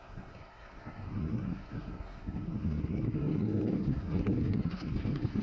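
Low, uneven rumble of wind buffeting the microphone, swelling about half a second in and easing near the end.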